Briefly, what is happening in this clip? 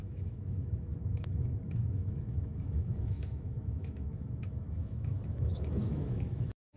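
Steady low rumble of engine and road noise inside a moving car's cabin.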